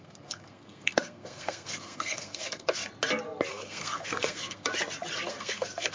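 Raw eggs being beaten with a wooden spatula in a stainless steel bowl: fast, irregular clicking and scraping of wood against the metal, starting about a second in.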